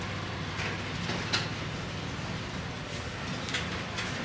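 A motor running steadily with a low, even hum, with a few sharp knocks over it, the loudest about one and a half seconds in.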